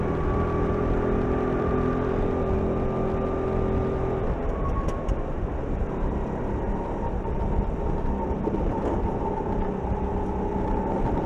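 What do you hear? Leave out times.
Kart engine running hard at racing speed, a steady high drone that dips in pitch a few times as the throttle comes off and picks up again.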